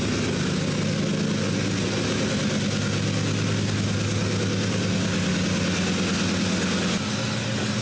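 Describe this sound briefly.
Freshly rebuilt 6.2-litre LT V8 in a 2017 GMC Sierra, with an upgraded camshaft, DOD delete, headers and high-flow Y-pipe, idling steadily just after its first start following the rebuild.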